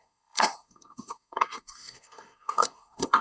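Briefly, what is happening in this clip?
Plastic blister pack being torn open: a handful of sharp crackles and snaps.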